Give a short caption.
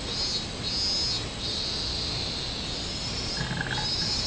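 Minmin-zemi cicadas (Hyalessa maculaticollis) in the tree singing their repeated pulsing 'min-min-min' phrases.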